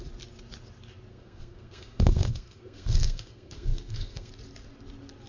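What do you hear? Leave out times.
Trading card packs being torn open and their wrappers crinkled as the cards are handled, with several dull knocks.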